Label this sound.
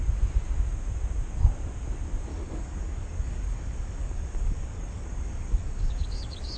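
bird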